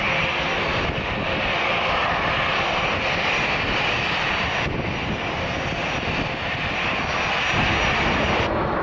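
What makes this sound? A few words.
jet engine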